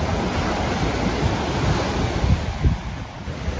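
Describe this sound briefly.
Lake Michigan waves breaking and washing up a sandy beach.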